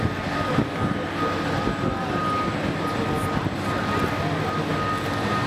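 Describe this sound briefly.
Aircraft towing tractor's engine running steadily under load as it pulls a Boeing 747-8 across the apron, a low rumble with a steady high-pitched whine over it.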